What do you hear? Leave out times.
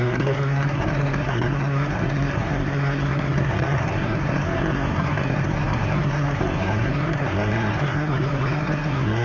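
Snowmobile engine running close to the microphone, steady at a cruising throttle.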